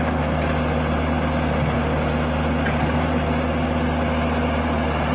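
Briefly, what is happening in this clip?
Caterpillar 312 hydraulic excavator's diesel engine running steadily.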